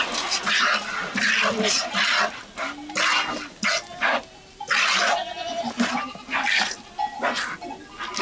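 Goat herd bleating, many short calls one after another.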